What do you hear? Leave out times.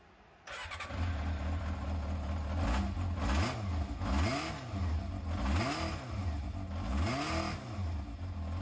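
Yamaha XJR400R's air-cooled inline-four breathing through a Yoshimura full exhaust with carbon silencer.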